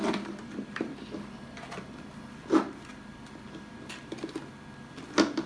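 Plastic knocks and clicks from a collapsible mini portable washing machine's tub and lid as it is pushed open and pressed into shape by hand: a few separate knocks, the loudest near the middle.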